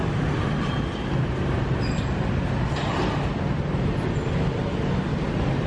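Street traffic: motorbikes and cars passing with a steady engine rumble. A few short, high clinks sound over it, around two seconds in and near the end.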